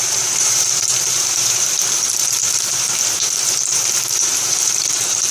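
Maggi noodle pakoras deep-frying in hot oil in a pan: a steady high sizzle with scattered small crackles and pops.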